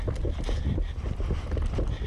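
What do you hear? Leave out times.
Mountain bike descending a rough dirt singletrack. A continuous dense clatter comes from the tyres, chain and frame over roots and rocks, over a low rumble.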